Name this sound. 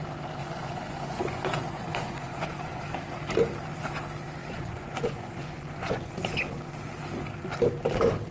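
frying pot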